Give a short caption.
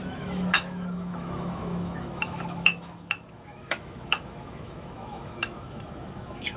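A metal spoon clinking against a ceramic bowl as it stirs pieces of cooked cow stomach in broth: about nine sharp, irregular clinks.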